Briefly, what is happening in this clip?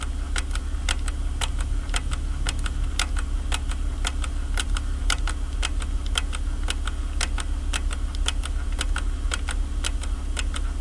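Computer keyboard typing, keystrokes clicking in a quick, steady run. A steady low hum sits underneath.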